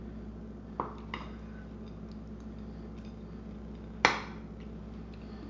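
A metal fork clinks lightly against a ceramic plate twice, then a sharper, louder clack about three and a half seconds in as the plate is set down on a stone countertop.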